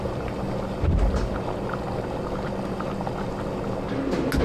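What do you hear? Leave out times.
Thick tomato sauce simmering and squelching in a pot as a spatula stirs it, with a few sharp clicks and a steady hum underneath.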